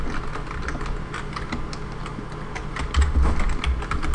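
Typing on a computer keyboard: a quick, uneven run of key clicks, with a low thud about three and a half seconds in.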